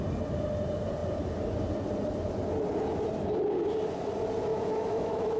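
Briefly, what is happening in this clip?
Inside a BART train car while it runs: the steady rumble and rush of the train on the rails, topped by a droning whine.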